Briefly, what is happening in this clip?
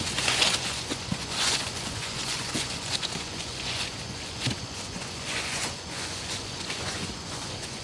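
Footsteps through dry fallen leaves, an irregular run of rustling steps that grows fainter as the walker moves away.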